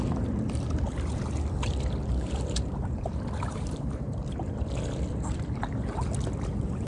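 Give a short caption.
Kayak paddling: small splashes and drips of water from the paddle and lapping at the hull, many light ticks scattered over a steady low rumble.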